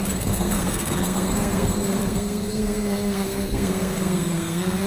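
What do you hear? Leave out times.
TBS Discovery Pro quadcopter's electric motors and propellers buzzing in flight. The hum is steady but wavers in pitch as the throttle changes.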